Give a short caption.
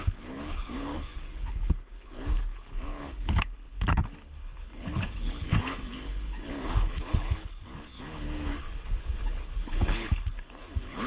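Enduro dirt bike engine being ridden hard on a trail, its revs rising and falling constantly with the throttle, with frequent knocks and clatter from the bike.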